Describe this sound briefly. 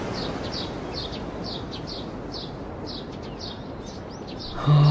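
Small birds chirping.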